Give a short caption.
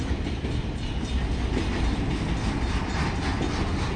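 Union Pacific manifest freight train's hopper cars and boxcars rolling past at close range: a steady low rumble, with the wheels clacking over the rail joints and the crossing and a few sharp metallic clanks. The grade crossing's bells ring throughout the activation.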